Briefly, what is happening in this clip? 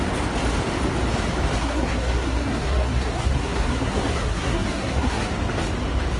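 New York City subway train running past close alongside the elevated platform, its wheels clattering over the rails of the steel structure.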